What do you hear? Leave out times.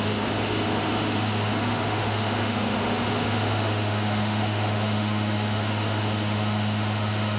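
Diamond Products PC-6000EC diamond grinding machine running at work on concrete road pavement, a loud, steady drone with a strong low hum, during a first pass of NGCS (Next Generation Concrete Surface) grinding.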